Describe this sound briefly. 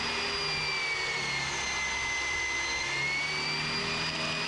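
Bench-clamped electric drill running at full speed with a steady whine.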